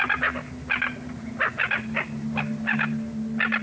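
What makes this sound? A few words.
animal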